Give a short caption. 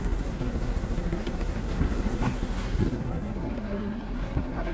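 Steady drone of a motorboat engine running, with low wind rumble on the microphone.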